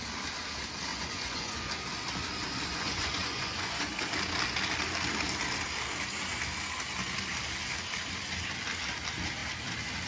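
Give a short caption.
Battery-powered Plarail Thomas toy engine pulling its train around plastic track: a steady whir of its small electric motor with the wheels running on the plastic rails.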